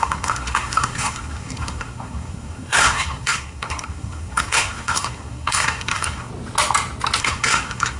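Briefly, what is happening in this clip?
A thin metal tool scraping and clicking against the tin-plate body of a toy robot while prying at a bent locking tab. The clicks and short scrapes come irregularly.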